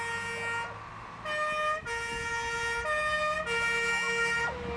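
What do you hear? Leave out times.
Steyr fire engine's siren sounding a two-tone hi-lo call in short alternating bursts.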